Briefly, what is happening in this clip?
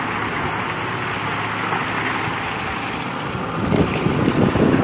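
Kato HD512E excavator's diesel engine running steadily under hydraulic load as the bucket digs mud under water.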